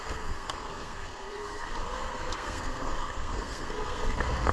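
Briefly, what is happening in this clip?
Mountain bike running down a dirt trail: the rear hub's freewheel buzzes as the rider coasts, its pitch drifting up and down with speed, over a low rumble of tyres and wind, with scattered clicks and rattles from the bike.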